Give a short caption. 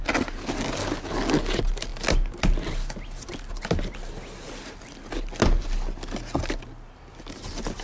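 A taped cardboard box being cut and opened: scraping and crackling of packing tape and cardboard, with several sharp clicks and knocks.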